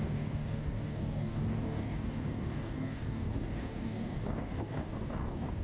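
Small motorboat's engine running steadily at speed, a constant low hum under wind buffeting the microphone and water rushing and splashing past the hull.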